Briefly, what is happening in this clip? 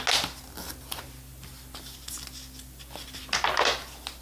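Pages of a paperback picture book being turned by hand.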